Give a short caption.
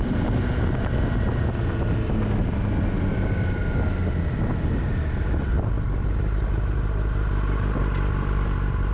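Kawasaki ZX-10R inline-four running through an Austin Racing exhaust while riding.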